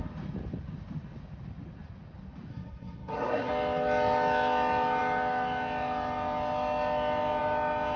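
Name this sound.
train horn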